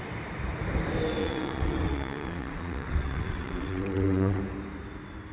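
A tram passing close by: a steady rumble with a humming tone that swells in the middle and then fades away near the end.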